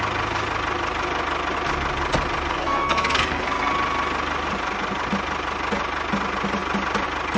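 Engine running steadily with a fast, even low chug, like a tractor's diesel idling.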